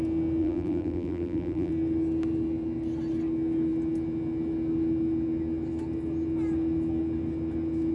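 Airliner cabin noise during the climb after takeoff: the turbofan engines and airflow make a steady loud drone with a strong constant hum running through it.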